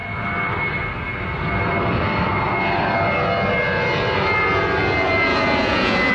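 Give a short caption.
Airbus A320's twin turbofan engines at takeoff power as the jet climbs out and passes overhead.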